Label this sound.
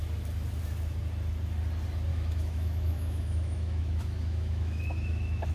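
rumble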